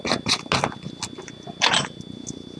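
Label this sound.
paper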